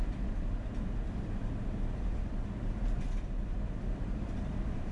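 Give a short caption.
Steady low rumble of a car's road and engine noise heard inside the cabin while cruising at highway speed.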